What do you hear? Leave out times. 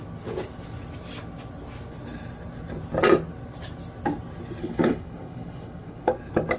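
Wooden rings and discs knocked and set down on a plywood glue-up jig.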